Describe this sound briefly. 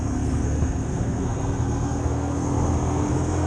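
A quick run of sharp clicks.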